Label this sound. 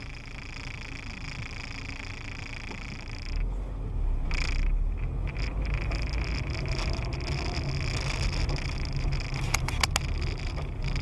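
car interior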